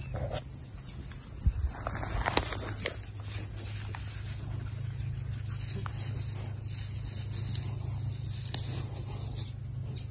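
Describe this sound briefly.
Steady high-pitched chorus of insects in a grass field, with a low steady hum beneath and a couple of brief faint noises.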